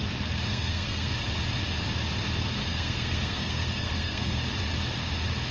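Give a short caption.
Avro Lancaster bomber's Merlin V12 piston engines and propellers running steadily on a ground run.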